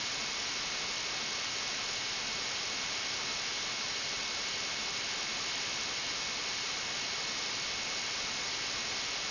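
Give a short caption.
A pure 8471 Hz sine-wave test tone, a single steady high-pitched whine held at a constant level throughout.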